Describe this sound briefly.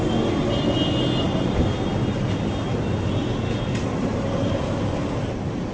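Steady road traffic noise from a busy city street.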